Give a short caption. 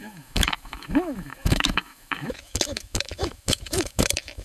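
Running footfalls and knocks picked up through a helmet-mounted camera, irregular and sharp, with a few short shouts from people nearby.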